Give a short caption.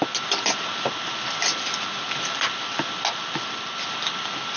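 Plastic shrink wrap crinkling and crackling in short irregular bursts as hands work it off a sealed trading-card box, with light taps of the box being handled.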